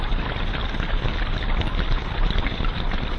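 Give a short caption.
A steady, even rushing noise with no voice or tune.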